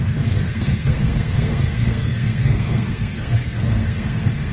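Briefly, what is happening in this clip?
Double-stack container freight train rolling through a grade crossing: a steady low rumble of wheels and cars, muffled as heard from inside a car waiting at the crossing.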